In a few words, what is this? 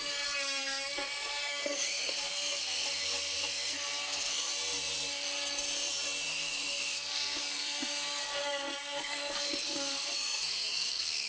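angle grinder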